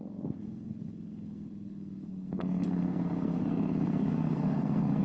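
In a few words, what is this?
motorcycle engine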